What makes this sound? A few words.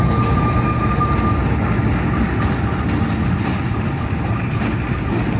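diesel locomotive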